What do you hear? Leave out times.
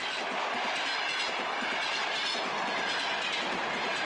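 A train passing close by, its wheels clattering over the rail joints.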